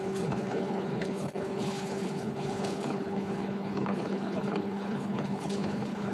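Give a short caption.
A 185 series electric train heard from inside the carriage while running: a steady hum from the motors and gearing that rises slowly in pitch as the train gathers speed, over the rumble of wheels on the rails.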